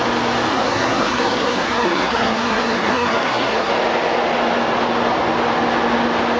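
Saemaeul-ho diesel multiple unit's power car running steadily: a loud, even machine noise with a low, constant hum.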